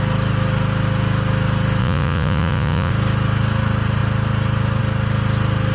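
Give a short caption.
Small mini excavator engine running hard and steady under load, with a steady whine, while its hydraulics hold up the rear of a pickup truck.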